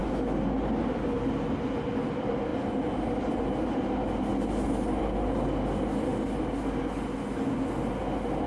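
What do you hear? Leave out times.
In-car running sound of a JR 209 series 0 commuter EMU motor car with its original, un-renewed traction equipment: steady noise of wheels rolling on rail with the drive's hum.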